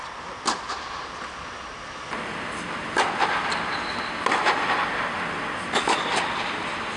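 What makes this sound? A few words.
tennis ball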